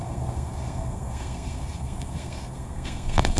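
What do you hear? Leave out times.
Baitcasting reel being cranked to retrieve a fast-worked chatterbait, under a steady low rumble of handling noise on the hand-mounted camera, with a few sharp clicks.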